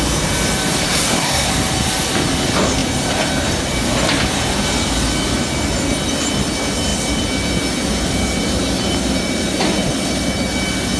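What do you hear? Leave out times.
Steady high-pitched whine and rumble of jet aircraft turbines on an airport apron.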